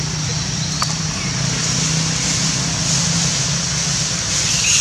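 Steady outdoor background noise: a low rumble with an even hiss over it, with a faint click about a second in.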